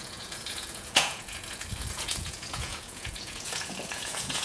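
Fluke pieces frying in oil in a frying pan, a faint steady sizzle, with a single sharp knock about a second in.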